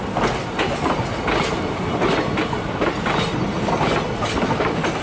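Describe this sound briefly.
Passenger train coaches rolling past on the adjacent track, their wheels clattering over the rail joints in a continuous run of clicks and knocks over a steady rumble.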